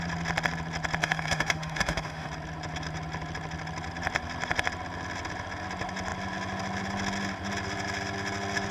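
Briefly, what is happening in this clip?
Boat engine running steadily, its pitch drifting a little up and down.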